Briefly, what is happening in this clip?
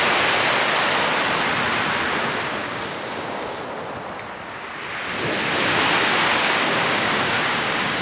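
Sea waves breaking on a shingle beach of rounded pebbles and washing up and back over the stones.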